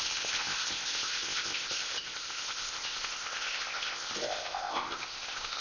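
Breaded chicken deep-frying in hot oil: a steady sizzle with dense crackling, and a single sharp click a little over two seconds in.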